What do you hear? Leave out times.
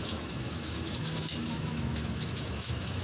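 Pork hocks boiling in a dark broth in a metal pot.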